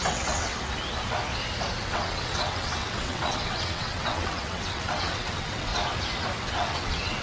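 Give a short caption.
Outdoor ambience: a steady low rumble with many short, irregular ticks throughout and faint high chirping now and then.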